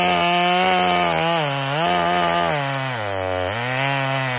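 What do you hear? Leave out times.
Makita (Sachs Dolmar) chainsaw idling.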